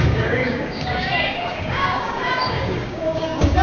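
A basketball bouncing on a gym's hardwood floor during play, under scattered crowd and player voices echoing in the hall.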